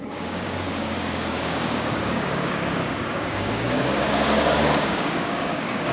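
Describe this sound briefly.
Road traffic: car engines and tyres passing.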